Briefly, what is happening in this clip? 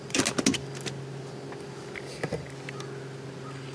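A small electric motor hums steadily at a low pitch.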